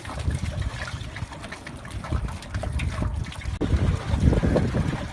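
Water poured in a steady stream from a large plastic jug into a big metal cooking pot, splashing onto the pot's bottom.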